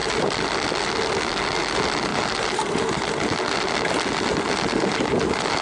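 Steady rush of wind on the microphone and tyre noise of a road bicycle rolling along a tarmac path, with a faint mechanical rattle.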